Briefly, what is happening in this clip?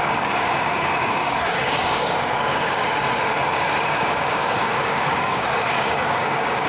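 Handheld heat gun running steadily, blowing hot air onto wet resin.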